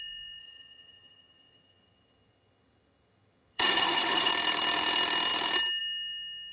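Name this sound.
bell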